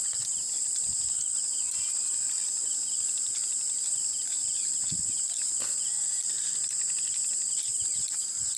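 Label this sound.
insects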